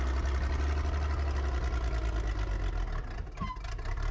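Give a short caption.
Caterpillar D6 9U crawler dozer's six-cylinder diesel engine running with a deep, loud rumble as the machine works.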